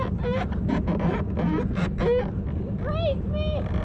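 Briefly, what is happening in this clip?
A person laughing in short bursts over the steady low rumble of a luge cart's wheels rolling on the concrete track.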